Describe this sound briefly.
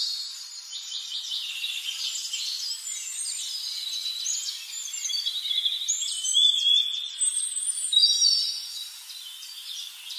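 Several songbirds singing and chirping together, a dense run of short high phrases and whistles.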